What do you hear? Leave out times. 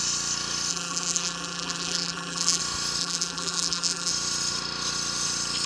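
Gas-engine pressure washer running steadily.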